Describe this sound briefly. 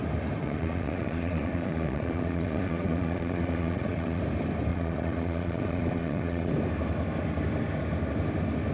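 Steady, unbroken drone of a boat's engine, with the wash of water mixed in.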